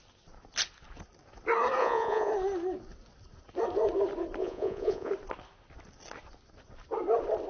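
A dog howling: three long, wavering calls of about a second and a half each, the first falling in pitch. A sharp click comes just before the first.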